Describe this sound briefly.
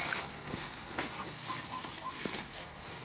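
Light rustling and scattered small clicks from a nonwoven garden cover being handled over soil and snow.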